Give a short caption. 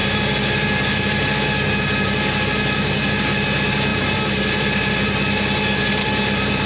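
Tractor engine running steadily under load while driving a round baler through its PTO shaft, with the baler's machinery turning.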